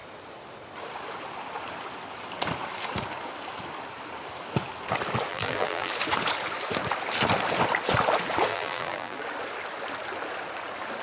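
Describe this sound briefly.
Stream water running steadily.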